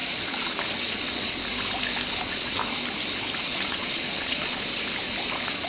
Troulos, Greece - poolside ambience
A quiet morning by the pool before too many people are awake. The cicadas are chirping and the hotel puppy has a go at one of the cats. Bliss in the early warm sunshine.